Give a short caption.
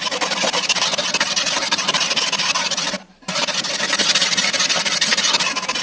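Metal file scraping along a steel knife blank in a guided filing jig.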